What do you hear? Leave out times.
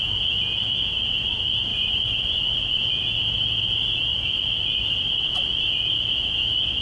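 Dense chorus of frogs calling, an unbroken high-pitched shrill that holds steady throughout.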